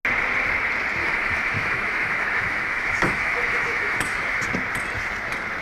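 Steady hubbub of a crowd in a sports hall, with a single sharp click of a table tennis ball about three seconds in. The sound drops out completely for a moment just after the start.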